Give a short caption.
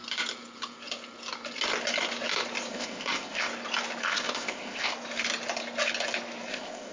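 Raccoon kits eating dry kibble from stainless steel bowls: a dense, uneven run of small crisp crunches and clicks as they chew and paw the pellets against the metal. A steady low hum runs beneath.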